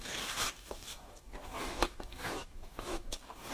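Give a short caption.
Biting into and chewing frozen ice foam coated in passion fruit pulp: dense, irregular crunching of the ice between the teeth.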